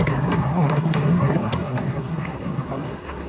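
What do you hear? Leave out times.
OO gauge model train running through a station: the model locomotive's motor whirring, with the wheels of the locomotive and coaches clicking over rail joints and pointwork. It grows louder as the train passes.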